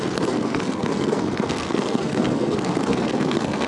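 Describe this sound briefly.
Steady rumbling wind noise on the microphone, with faint pops and crackles of fireworks going off here and there.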